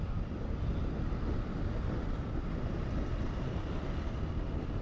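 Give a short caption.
Motorcycle riding in city traffic.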